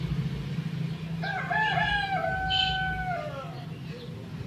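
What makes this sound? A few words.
rooster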